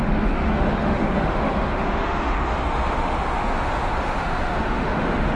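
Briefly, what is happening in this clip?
Loud, steady jet noise from a Boeing 777-200LR's two GE90 turbofans at high thrust as the airliner rolls away down the runway on its takeoff run.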